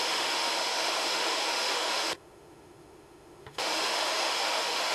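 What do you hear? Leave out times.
Cuisinart electric hand mixer beating egg into creamed butter and sugar in a glass bowl. It runs in three bursts with a steady whirring hum and stops in between.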